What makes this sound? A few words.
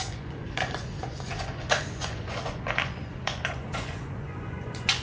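spoon and pods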